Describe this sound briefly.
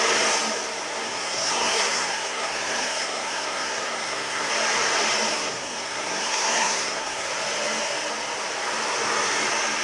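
A 32 cm (12-inch) ocean drum tilted slowly back and forth.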